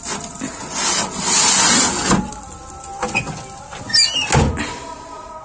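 Metal clatter and scraping at a wood-burning stove's oven as the pizza pan is handled, with a sharp ringing metal clank, the loudest sound, about four seconds in as the oven door is shut.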